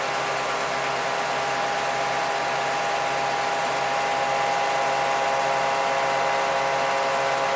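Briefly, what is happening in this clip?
The 16-cylinder EMD 567 two-stroke diesel engine of a Nohab M61 locomotive running under load, heard close up inside its engine room.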